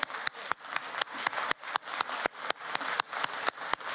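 Audience clapping in unison, a steady rhythm of about four claps a second, over a haze of crowd noise.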